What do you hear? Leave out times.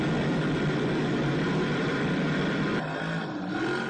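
A pack of small-block modified dirt-track race cars with V8 engines racing at full throttle past the turn.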